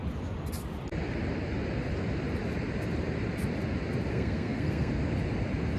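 Beach ambience: wind buffeting the microphone over a steady hiss of distant surf, the hiss growing brighter a little over half a second in.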